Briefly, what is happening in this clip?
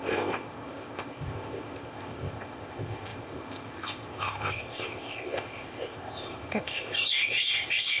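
Close-up eating sounds as rice and dal are mixed by hand and eaten: short wet, crackly bursts.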